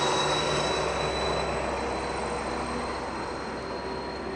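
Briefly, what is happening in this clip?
SNCF BB 67400 diesel locomotive hauling Corail coaches along a station platform.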